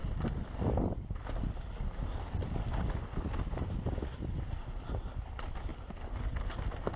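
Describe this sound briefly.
Trek Session downhill mountain bike descending a root-strewn trail: steady wind rush on the microphone over a low rumble, with frequent sharp clicks and rattles from the bike hitting roots.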